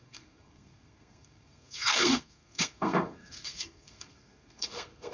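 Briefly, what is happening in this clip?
Masking tape pulled off the roll in several strips, torn off and pressed down by hand.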